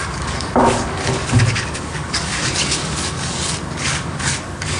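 Silicone pastry brush swishing in quick strokes over stacked sheets of thin baklava pastry, spreading melted butter and oil, with soft rustling of the sheets. A short sharp sound about a second in, with a dull thud just after.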